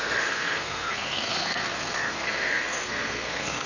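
Outdoor ambience: a steady faint hiss with a bird calling a quick run of about five short chirps in the middle.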